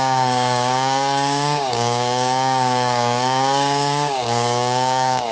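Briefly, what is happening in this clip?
Chainsaw cutting trembesi (rain tree) wood at high revs.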